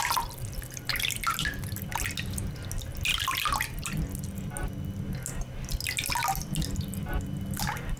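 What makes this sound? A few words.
dripping water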